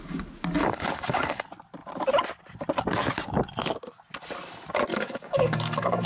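Cardboard packaging being handled and opened: irregular crunches, scrapes and knocks as the cardboard box is worked open and the inner cardboard tray slid out.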